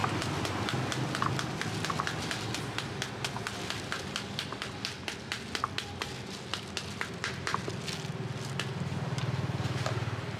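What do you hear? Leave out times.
Wooden stick beating the rind of a halved pomegranate held over a plastic basin, knocking the seeds loose.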